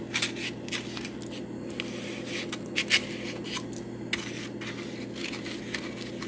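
A plastic spoon stirring and scraping a soft tuna-and-cheese mix against a foam bowl: irregular scrapes and clicks, a few sharper ones around two and a half seconds in, over a steady low hum.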